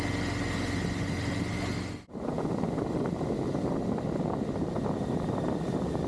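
Motorcycle engine running at a steady pace, then, after a sudden cut about two seconds in, wind rushing over the microphone with the engine underneath at road speed.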